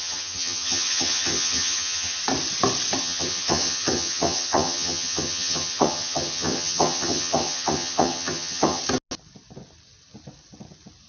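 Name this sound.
frying food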